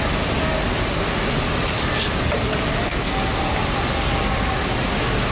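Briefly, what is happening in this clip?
Steady rushing background noise.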